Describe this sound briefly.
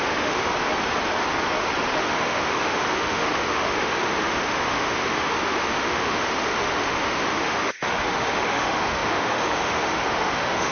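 Iguazu Falls: a steady rush of heavy falling and flowing water, broken by three very short dropouts.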